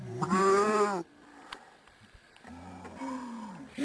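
A person's cry or laugh played back slowed down, turned into a deep, drawn-out, roar-like groan about a second long that rises and falls in pitch. A second, fainter one comes near the end.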